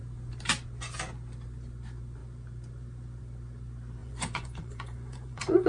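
Light clicks and taps of a laminated plastic sheet being handled and lined up on a sliding-blade paper trimmer: a couple about half a second in and a cluster near the end, over a steady low hum. A short, louder sound comes just before the end.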